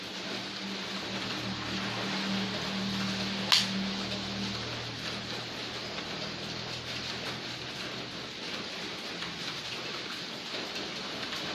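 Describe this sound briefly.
Steady hiss of rain.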